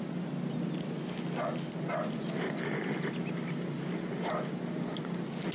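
A few short, faint animal calls over a steady background hum, with a sharp click near the end.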